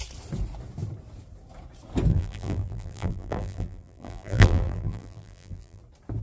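Several dull thumps and knocks, the loudest nearly four and a half seconds in, from a person stepping and shifting about on a pickup truck's bed.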